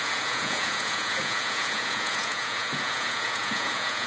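HO scale freight train of autorack cars rolling past: a steady hiss of metal wheels running on the rails, with a few faint clicks.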